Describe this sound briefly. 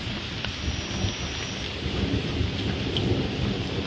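Steady rain falling.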